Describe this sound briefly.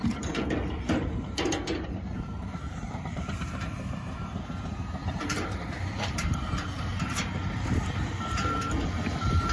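Sharp metal clicks and knocks of a dump trailer's tailgate latch and locking pin being handled, over a steady low vehicle rumble.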